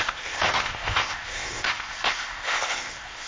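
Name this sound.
clicks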